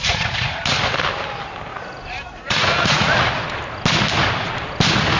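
Black-powder muskets firing in a ragged string of sharp shots, roughly a second apart, each trailing off in a rolling echo; the loudest report comes about halfway through.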